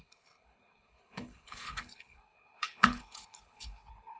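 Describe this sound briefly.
A kitchen knife slicing repeatedly through a thick orange slime shaped like a carrot.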